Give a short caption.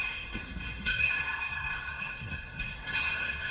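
1897 Baldwin 4-4-0 steam locomotive (Detroit and Lima Northern No. 7) running with its train.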